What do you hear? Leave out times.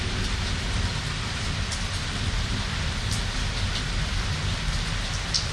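Thunderstorm: steady rain with thunder rumbling low beneath it, and scattered drop ticks.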